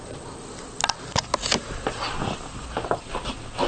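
Handling noise: a sharp click about a second in, a few lighter clicks just after, then soft rustling and faint ticks.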